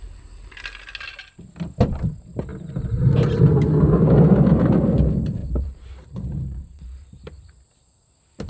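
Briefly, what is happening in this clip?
Ice cubes clinking in a glass as it is handled and drunk from.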